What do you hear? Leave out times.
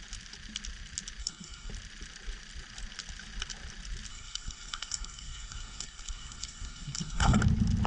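Underwater reef ambience: a steady fine crackle of many small clicks, typical of snapping shrimp on a coral reef.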